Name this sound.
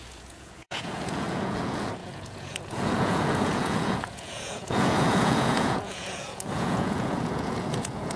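fire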